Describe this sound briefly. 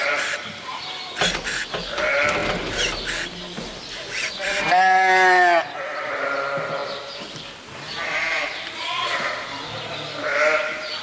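Sheep bleating again and again.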